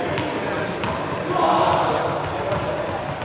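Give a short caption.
Indistinct voices echoing in a large sports hall, with a few sharp knocks of balls bouncing on the hard floor.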